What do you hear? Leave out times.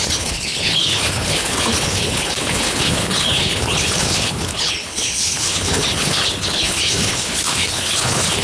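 A cage full of zebra finches: many wings flapping as the birds flutter about, with a steady chatter of short, high chirping calls throughout.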